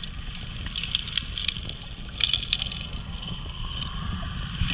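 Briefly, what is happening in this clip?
Underwater sound of a Keene 4-inch suction dredge at work: a steady low drone from the running dredge and rushing water, with frequent sharp clicks and knocks of gravel and stones being sucked up through the nozzle.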